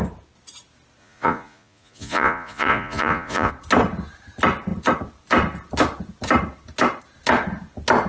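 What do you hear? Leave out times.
Chef's knife finely chopping a jalapeño pepper on a thick wooden butcher-block board. Two single knocks.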